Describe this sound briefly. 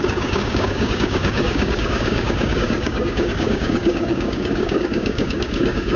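A small engine running steadily at a constant pitch, with a fast mechanical flutter, over general street noise.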